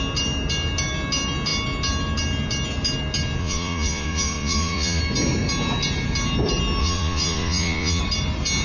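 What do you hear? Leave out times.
Freight cars rolling across a street grade crossing: a steady rumble and clatter of steel wheels on the rails, with thin high wheel squeals, over a grade-crossing bell ringing fast and evenly.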